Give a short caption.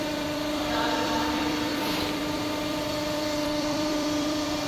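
Steady mechanical hum with one constant low tone, from the hydraulic pump units of a 640-tonne tandem press brake running.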